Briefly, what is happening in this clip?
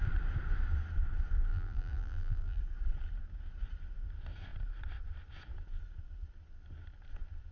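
Wind buffeting an action camera's microphone during a fast ski run, heard as a gusting low rumble, with the scraping hiss of skis sliding and carving over hard-packed piste snow.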